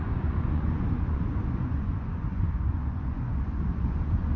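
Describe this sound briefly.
Wind buffeting the microphone outdoors, a steady low rushing noise with no clear events in it.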